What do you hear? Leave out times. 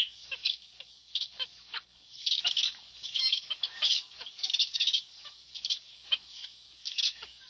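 Monkey chattering: rapid, high-pitched squeaky calls in bursts with short pauses.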